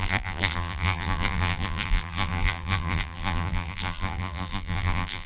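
Rumbling, rustling handling noise on a body-worn action camera, with many small knocks and scrapes as it shifts and rubs against clothing, and wind on the microphone.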